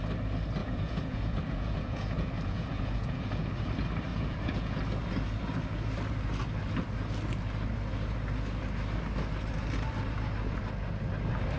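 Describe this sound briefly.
Cat E120B tracked excavator's diesel engine running steadily under load as the machine pulls up and drags trees, with a strong low hum.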